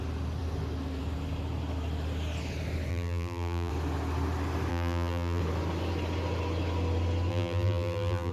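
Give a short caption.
Heavy Bedford-type truck engine running close by as the truck creeps slowly past, a steady loud low drone.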